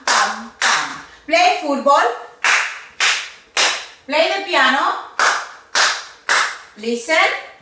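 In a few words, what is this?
hand clapping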